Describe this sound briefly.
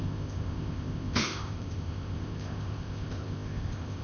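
Steady low hum of shop equipment inside a bakery.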